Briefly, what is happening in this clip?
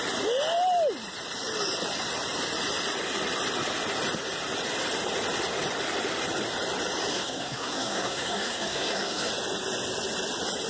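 Floodwater rushing steadily into a street storm drain, a continuous rushing noise.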